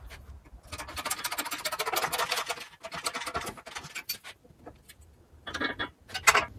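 Rapid, dry scratching for about three seconds, followed by two short scrapes near the end.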